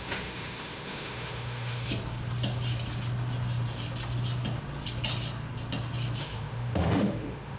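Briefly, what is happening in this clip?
Stir-frying in a wok over a gas burner: a metal spatula scraping and tapping against the wok over a steady low hum.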